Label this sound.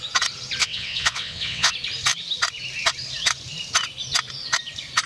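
bricks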